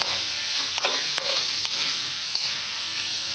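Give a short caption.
Chicken pieces with onion and garlic sizzling in a metal wok while a metal spatula stirs and scrapes them, clicking and knocking against the pan.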